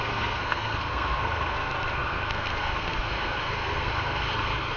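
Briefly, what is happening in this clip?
Motorcycle riding on a wet city road: its engine running under wind and tyre noise.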